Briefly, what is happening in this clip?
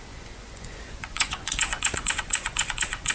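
Computer keyboard typing.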